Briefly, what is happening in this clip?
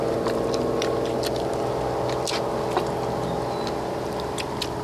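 People chewing and smacking their lips while eating chicken and leafy-vegetable wraps: many small wet clicks over a steady background hum.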